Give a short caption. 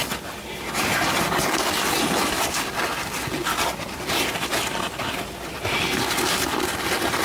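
Paper towel rustling and crinkling as small parts are handled and wiped dry, with frequent light clicks and clinks of small metal and plastic parts.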